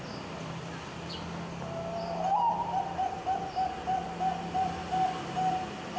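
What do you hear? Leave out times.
Zebra dove (perkutut bangkok) cooing.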